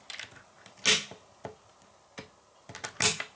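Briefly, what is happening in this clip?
Plastic K'nex rods and connectors clicking and snapping as they are pushed together by hand: irregular sharp clicks, a dozen or so scattered through, some louder than others.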